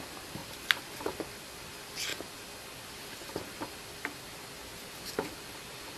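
Light clicks and soft scrapes of small picture cubes being turned and pushed together by hand: a handful of scattered taps, the sharpest about half a second in, and a brief scrape about two seconds in.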